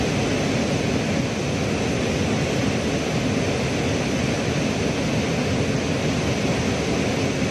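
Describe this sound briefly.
Steady, loud rush of a swollen, fast-flowing river in flood after heavy rain.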